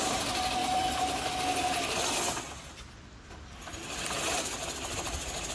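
Electric 48 V servo track-drive motors of a remote-control crawler flail mower whining as the machine drives on its tracks, with the petrol engine not yet started. The steady whine lasts about two seconds, then drops away and the sound goes quieter.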